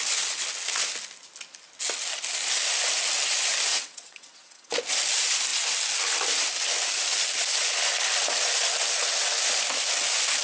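A thin plastic carrier bag rustling and crinkling as hands rummage in it and take food containers out. It rustles in two stretches, with a short pause about four seconds in.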